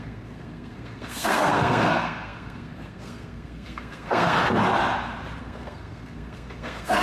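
Three loud, rushing bursts about three seconds apart, each starting sharply and fading over about a second: the sounds of a partner-assisted backflip drill, an athlete launched off a squatting partner's cupped hands on each rep.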